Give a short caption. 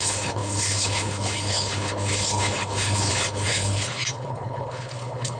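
A few short scraping strokes of knives shaving wooden arrow shafts.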